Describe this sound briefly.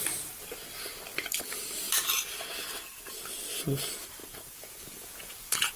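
Fork and spoon clicking and scraping against a plate of sauced ribs, with a few separate clicks.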